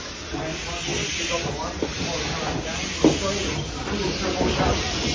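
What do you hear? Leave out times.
Torch Lake, an 0-6-4T Mason Bogie steam locomotive, starts its train.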